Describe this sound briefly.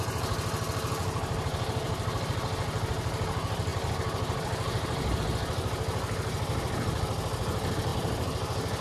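A motorboat's engine running steadily at an even speed, a constant drone.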